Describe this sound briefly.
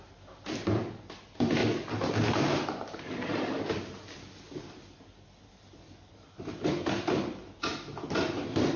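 Plastic drawers of an Avalon drawer unit sliding in and out, with scraping and hollow plastic knocks in two bouts.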